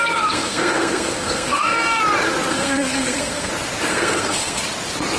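Two high, clear animal calls, each under a second long: the first holds a steady pitch and dips at its end, and the second arches up and then down. A couple of sharp clicks follow near the end.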